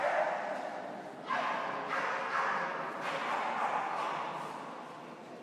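Dogs barking in a large echoing hall: one bark about a third of half a second in, then several more from about one and a half to three and a half seconds in, each trailing off in the echo before fading out.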